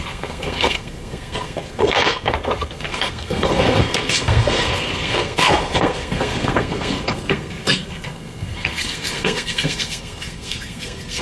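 Rustling and handling of a striped laundry bag and cloth tote bags, with a few sharp knocks and clicks, the loudest two about two and five seconds in.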